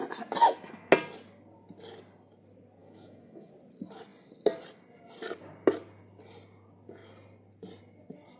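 Steel spoon scraping and clinking against a metal kadai as a dry, crumbly ladoo mixture of roasted-gram flour and sugar-candy powder is stirred, with a few sharp knocks of the spoon against the pan.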